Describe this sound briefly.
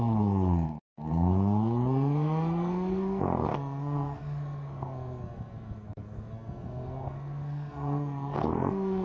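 Volkswagen Polo GT's engine and exhaust, loud, revving and pulling away.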